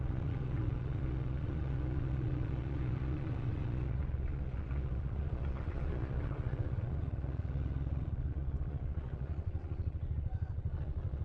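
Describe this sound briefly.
Motorcycle engine running as the bike rides slowly along a road, heard from the rider's position.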